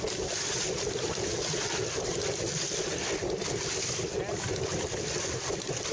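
Steady wind noise buffeting the microphone, over water rushing and splashing along the hulls of a Hobie Tandem Island sailing kayak underway in high wind.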